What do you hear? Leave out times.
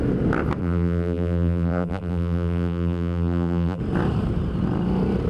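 Motorcycle engines running steadily in slow, crowded traffic, with a few short clicks.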